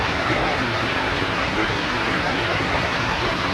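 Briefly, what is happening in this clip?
Steady rushing airflow noise on a Zenith CH 650 B light aircraft in flight, the wind over the outside-mounted camera and the engine blended into one even hiss.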